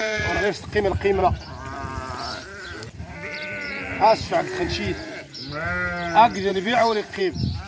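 Sheep bleating: one long bleat at the start and another about five and a half seconds in.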